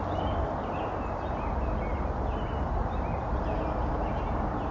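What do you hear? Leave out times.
Small songbirds chirping, many short high notes scattered throughout, over a steady low rush of outdoor noise.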